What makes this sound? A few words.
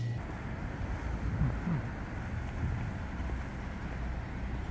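bus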